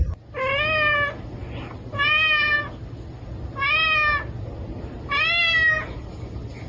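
Tuxedo cat meowing four times, about a second and a half apart, with a plush toy held in its mouth; each call rises and then falls in pitch.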